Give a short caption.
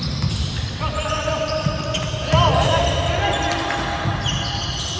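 Basketball being dribbled on a hardwood gym floor during a game, with repeated thumps, under players' voices calling out. The sound echoes in a large hall.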